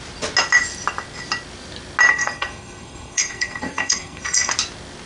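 Loose metal bolts clinking as they are handled and fitted at the front of a Subaru engine block, in several short clusters of sharp metallic clinks, some ringing briefly.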